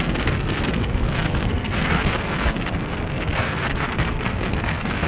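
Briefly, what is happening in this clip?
Mountain bike tyres rolling over a loose dirt-and-gravel track, a steady crackling hiss, with wind noise on the camera microphone.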